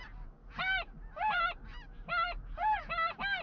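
Snow geese calling: a steady run of short, high honks, about two to three a second.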